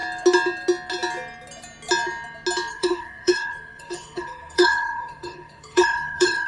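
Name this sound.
cowbell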